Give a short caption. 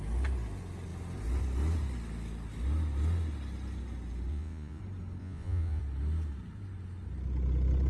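Jeep Grand Cherokee WJ engine running without a muffler, so it is loud.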